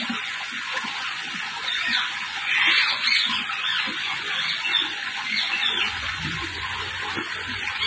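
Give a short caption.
Steady running, splashing water, with parrots giving several short, sharp calls over it.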